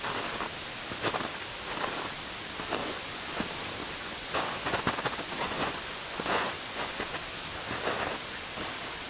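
Footsteps crunching through deep snow, irregular steps about every second or so, over a steady background hiss.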